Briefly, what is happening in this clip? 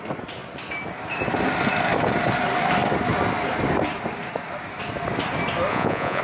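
Go-karts running on a track, with people's voices talking over them.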